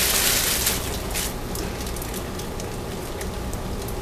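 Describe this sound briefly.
Yellow mustard squirting from a plastic squeeze bottle onto a raw rack of pork ribs.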